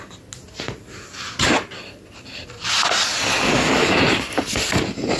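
Paper pages of a book being turned: a sharp snap about one and a half seconds in, then a longer rustle of paper with a few crisp snaps as a page is swept over in the middle of the stretch.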